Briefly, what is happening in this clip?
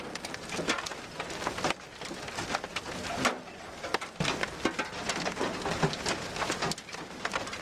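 Large hail falling hard: a dense, continuous clatter of hailstones striking the vehicle and the ground.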